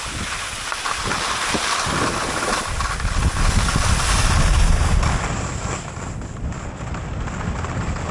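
Wind buffeting the microphone, loudest about four to five seconds in, over a steady hiss, with two small clicks about a second in.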